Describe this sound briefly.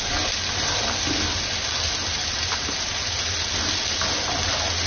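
Chickpeas and onion frying in oil in a non-stick pan: a steady sizzle, with a wooden spatula stirring through them and now and then knocking and scraping against the pan.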